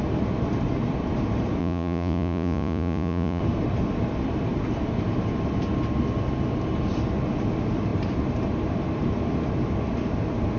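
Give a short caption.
Steady cabin noise of an Airbus A330-300 descending toward landing: its Rolls-Royce Trent 700 engines and the airflow make a constant low noise with a faint steady whine above it, and a few faint clicks.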